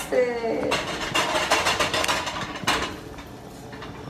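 A brief indistinct voice in the first second, then low room noise in a small kitchen with a few light knocks.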